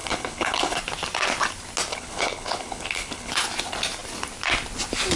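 Thin printed card stock being popped out of its die-cut sheet and handled: a string of irregular sharp clicks and snaps with crinkling card.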